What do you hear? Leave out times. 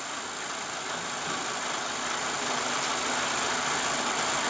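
Truck tractor unit's air suspension hissing steadily and slowly growing louder as compressed air lifts the chassis under the trailer, over the diesel engine idling.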